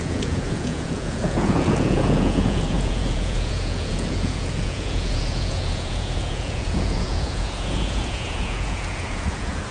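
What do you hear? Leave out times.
Thunderstorm.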